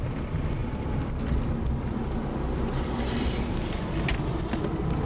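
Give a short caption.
Car running along a road heard from inside its cabin: a steady low engine and road rumble that swells and eases with speed, with scattered sharp clicks.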